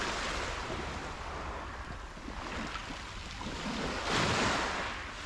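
Small sea waves washing over a pebble beach, the surf swelling at the start and again about four and a half seconds in, with wind rumbling on the microphone.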